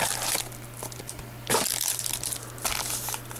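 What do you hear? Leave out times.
Plastic shrink wrap crinkling and tearing as a sealed trading-card box is unwrapped and opened, in a run of irregular sharp crackles.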